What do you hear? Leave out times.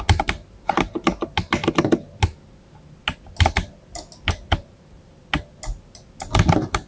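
Typing on a lubed 60% mechanical keyboard: fast runs of keystrokes broken by short pauses, along with scattered single key presses.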